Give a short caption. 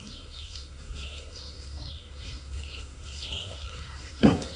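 A mixed flock of sheep and goats grazing.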